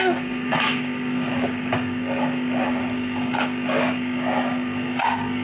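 A small child blowing up a latex balloon in short puffs, with quick breaths between, about five sharp bursts, the loudest near the end. A steady low hum runs underneath.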